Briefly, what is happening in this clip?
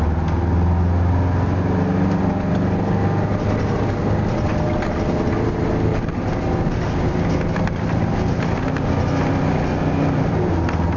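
Detroit Diesel 8V71 two-stroke V8 diesel of a 1972 Flxible New Look bus, heard from inside the bus as it pulls away and accelerates.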